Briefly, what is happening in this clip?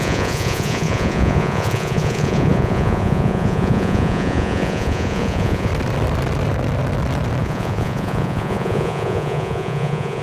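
SpaceX Falcon booster's Merlin rocket engine firing in its landing burn.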